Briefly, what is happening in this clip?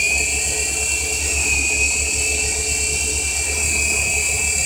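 Small coaxial toy RC helicopter's electric motors and twin rotors running steadily, a high-pitched whine with a slight wavering in pitch.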